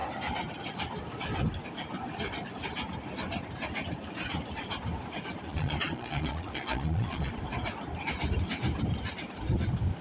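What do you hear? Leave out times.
Loaded coal hopper wagons rolling across a steel truss railway bridge.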